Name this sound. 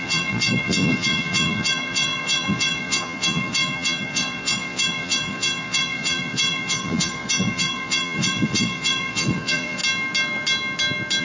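crossing bell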